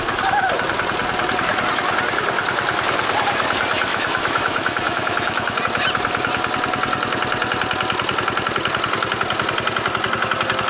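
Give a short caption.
A small engine running steadily at close range, its firing a fast, even run of pulses that holds without a break.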